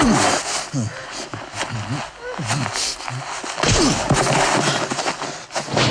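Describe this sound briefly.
Film sound of a fight on the ground: irregular thuds and scuffling with wordless grunts and cries.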